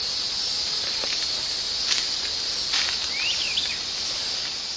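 Steady high-pitched drone of insects in the woods, with a few faint clicks and a short burst of quick rising chirps about three and a half seconds in.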